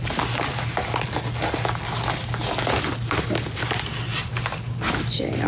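Paper packaging rustling and crinkling as a padded mailer is handled and opened, with irregular small crackles and clicks throughout.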